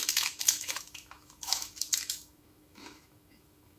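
Plastic wrapper of a Knoppers chocolate bar crinkling as it is peeled back in the hands, a run of short rustles that dies away after about two and a half seconds.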